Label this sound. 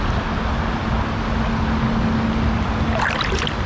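river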